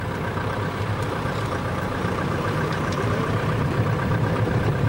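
John Deere 6000 series tractor's diesel engine running steadily, heard faintly from inside the cab with the transmission just put in gear. The hum grows slightly louder toward the end.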